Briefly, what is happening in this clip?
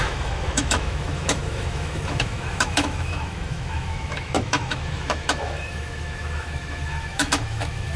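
Scattered metallic clicks and clinks of a seatbelt's floor anchor bolt, buckle hardware and hand tools being handled while the belt is fitted to a minivan's rear floor, over a steady low rumble.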